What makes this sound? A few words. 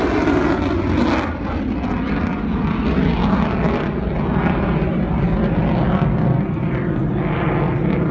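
jet aircraft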